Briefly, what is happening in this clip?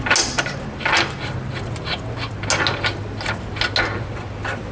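Scattered small metallic clicks and ticks of a washer and nut being fitted by hand onto a front control arm's bushing bolt.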